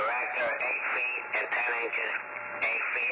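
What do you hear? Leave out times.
A voice received over a CB radio on lower sideband, thin and muffled with no highs, talking steadily but too garbled to make out.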